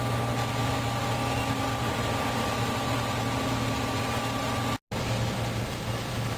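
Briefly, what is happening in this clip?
John Deere C670 Hillmaster combine harvesting rapeseed: the steady drone of its engine and threshing machinery, with several steady whining tones over a low hum.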